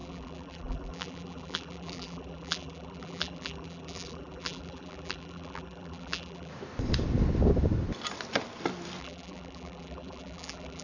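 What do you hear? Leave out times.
Food-preparation handling noise: irregular clicks, clinks and knocks of hard objects being handled.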